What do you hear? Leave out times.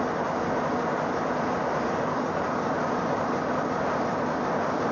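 A BR Class 45 'Peak' diesel locomotive's Sulzer twelve-cylinder engine running steadily at close range.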